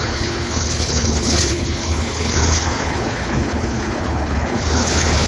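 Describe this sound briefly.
Road traffic.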